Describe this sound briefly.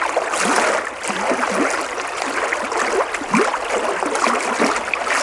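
Small stream flowing over a shallow riffle: a steady rush of water with many small splashes and bubbling sounds.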